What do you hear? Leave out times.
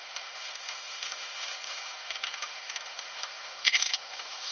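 Marinated chicken pieces frying in oil and butter in a stainless steel pan, with a steady sizzle. A wooden spatula scrapes and stirs against the pan now and then, in short squeaky strokes.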